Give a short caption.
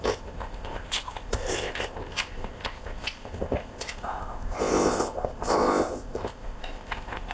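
A person eating loudly: repeated bites and chewing of sliced beef and dumplings in spicy chili-oil broth, bite after bite.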